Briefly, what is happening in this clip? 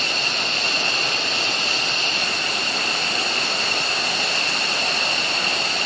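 Twin jet engines of an F-15E Strike Eagle running steadily on the ground at taxi power: a loud, even rush with a steady high-pitched whine.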